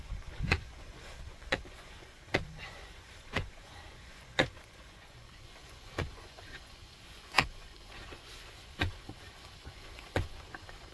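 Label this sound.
knocking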